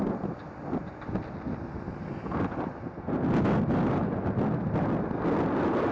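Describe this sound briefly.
Wind buffeting the camera microphone on a moving e-scooter, with road and traffic noise underneath.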